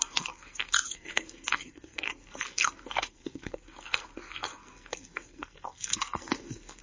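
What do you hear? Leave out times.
Close-miked eating of roast chicken: biting, chewing and wet smacking with many irregular crunchy clicks.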